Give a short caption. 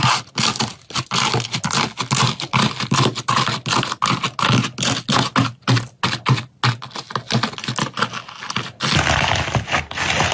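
Hands squeezing, pressing and pulling slime, giving sticky crackling and tearing sounds.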